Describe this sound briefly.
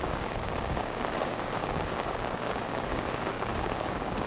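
Steady rain falling, with a dense patter of drops striking hard surfaces.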